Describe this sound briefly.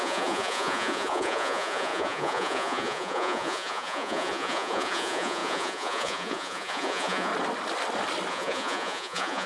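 Heavy splashing of pool water as a swimmer thrashes along on a kickboard.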